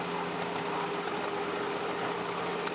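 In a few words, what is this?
locomotive engine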